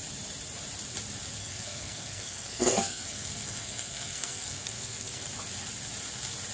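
Chopped vegetables (French beans, carrot, peas, onion) sizzling steadily and quietly in oil in a kadai. One short cough-like sound about two and a half seconds in.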